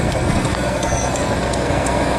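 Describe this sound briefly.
Highway traffic heard from a moving car: tyre and engine noise.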